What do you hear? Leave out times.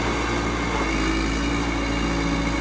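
John Deere 310D backhoe loader's four-cylinder turbo diesel running steadily as the backhoe boom is worked.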